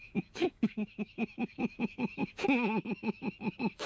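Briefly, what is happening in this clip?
A man giggling behind his hand.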